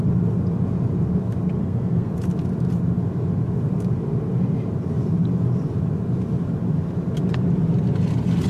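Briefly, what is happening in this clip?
Steady road and engine noise heard from inside the cabin of a moving car, a constant low rumble with a few faint clicks.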